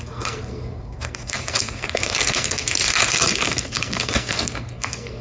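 A trading-card pack's wrapper being torn open and crinkled, in a run of irregular crackling bursts through the middle few seconds.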